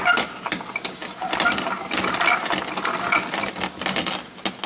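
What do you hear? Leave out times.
Wooden automaton's cam mechanism in motion.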